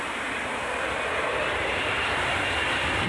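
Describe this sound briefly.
Boeing 737 jet engines on final approach, growing steadily louder as the airliner closes in and passes near.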